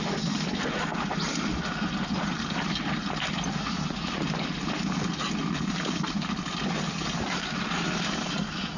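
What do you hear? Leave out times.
Irregular faint clinks, knocks and scrapes of a metal tool against a cast-iron Dutch oven as hot coals are raked off its lid and the lid is worked loose.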